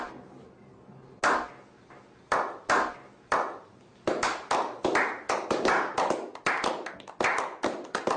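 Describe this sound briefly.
Slow clap.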